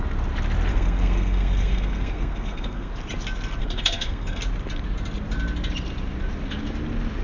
Berlin: Vermessungspunkt Friedel- / Pflügerstraße - Klangvermessung Kreuzkölln ::: 05.07.2013 ::: 18:27
Berlin, Germany